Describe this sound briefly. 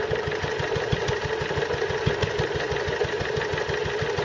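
Single-cylinder air-cooled Wolseley WD2 stationary engine running steadily, belt-driving a Stuart Turner water pump that pours water into a tub. The pump, with a new big-end bearing, still has a knock that the owner cannot trace and wonders could be a valve.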